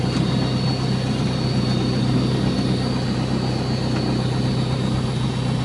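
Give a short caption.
High-wing light aircraft's engine and propeller running steadily at low taxi power, heard from inside the cabin.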